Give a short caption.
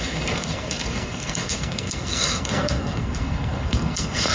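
Sharp clicks and short rustles of wooden sticks and dry forest litter being handled.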